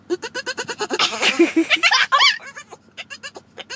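Boston Terrier making excited whining cries that sound like a goat or a dolphin: a rapid pulsing string of short yips, then a high, bending squeal about two seconds in, then a few short clicks near the end.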